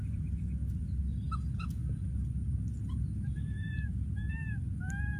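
A baby monkey gives three short arched calls, each rising then falling, about half a second apart near the end, over a steady low rumble.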